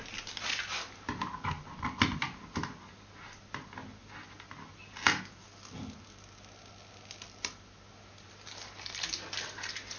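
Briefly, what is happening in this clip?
Thin protective plastic film being peeled off a smoke and carbon monoxide alarm's housing: two spells of crackling and rustling.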